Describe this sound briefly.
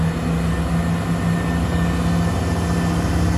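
Diesel trains' engines.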